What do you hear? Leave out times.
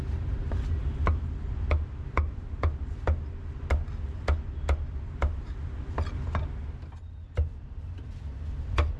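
Meat cleaver chopping cooked pork on a wooden chopping block.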